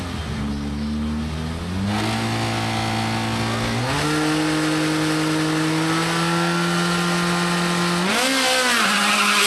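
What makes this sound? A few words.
rally car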